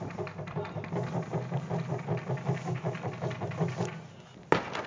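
Japanese wadaiko (taiko) drums beaten in a fast, steady rhythm that dies away about four seconds in, then a single sharp bang of a firework shell bursting just before the end.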